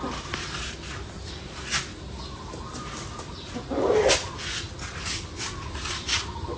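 Chickens clucking in short, repeated calls, the loudest one about halfway through, over a steady low hum.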